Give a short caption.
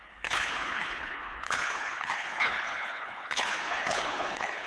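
Ice hockey shots in an empty indoor arena.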